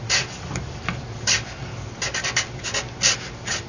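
Felt-tip Sharpie marker writing on paper: a run of short, faint, scratchy strokes as an equation is written out.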